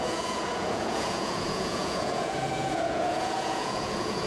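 Combat robot's electric drive motors whining steadily as it drives across the arena floor, the whine sliding up and down in pitch with its speed.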